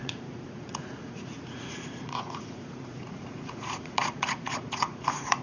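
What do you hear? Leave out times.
Small metal clicks and light scraping as the stainless-steel parts of a Taifun GT rebuildable tank atomizer are handled and adjusted.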